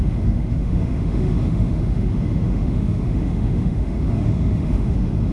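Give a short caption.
Boeing 737-800 cabin noise on final approach, heard from a window seat over the wing: a steady low rumble of the CFM56 turbofans and the airflow around the extended flaps. A faint steady whine sits above it.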